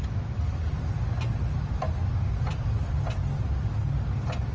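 A few faint, sharp clicks at irregular intervals as the engine's crankshaft is nudged in small steps to find exact top dead center, over a steady low background hum.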